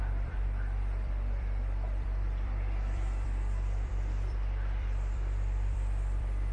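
Tourist boat's motor running steadily, a constant low drone with a faint haze of noise above it.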